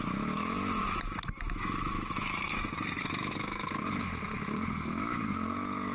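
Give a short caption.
A 2006 Honda CRF250R's single-cylinder four-stroke engine revving up and down as it is ridden over rough trail.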